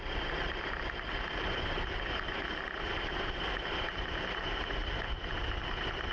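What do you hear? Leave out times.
Steady, unbroken running noise of a slow-moving vehicle: engine hum with rumble and road noise, held at an even level with no revving.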